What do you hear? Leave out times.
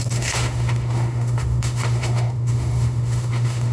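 Clear cellophane shrink-wrap being torn and peeled off a CD digipak, crinkling in irregular bursts, over a steady low hum.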